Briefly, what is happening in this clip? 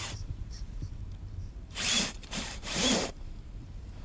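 Axial Capra RC rock crawler climbing a steep bank of loose stones: a long run of short crunches and scrapes as its tyres grip and slip on gravel and rock, with the whir of its electric motor and gears, over a steady low rumble.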